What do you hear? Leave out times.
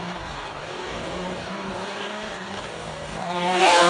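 Mini John Cooper Works WRC rally car's engine approaching at speed.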